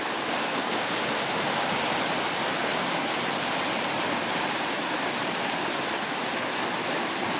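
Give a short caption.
Whitewater rapid rushing loudly and steadily, an even hiss of churning river water with no breaks.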